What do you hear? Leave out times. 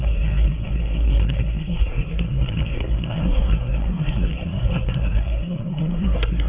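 Heavy wind buffeting on the microphone with vehicle running noise, as from riding in the open on a moving vehicle.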